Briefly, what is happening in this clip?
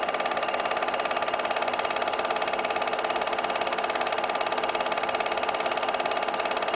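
8 mm film projector running steadily, a continuous mechanical whir with a fine rapid rattle.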